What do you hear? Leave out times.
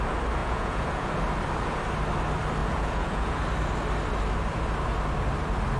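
Road traffic ambience: a steady, continuous wash of passing cars and engines with a heavy low rumble.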